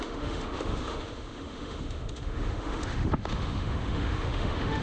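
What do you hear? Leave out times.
Wind rushing over an action camera's microphone, with tyre rumble and rattle from a Dartmoor Blackbird mountain bike riding down a dirt trail.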